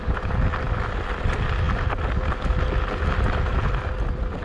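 Kugoo G2 Pro electric scooter riding over rough off-road ground: a low rumble with small rattling clicks and a thin steady whine.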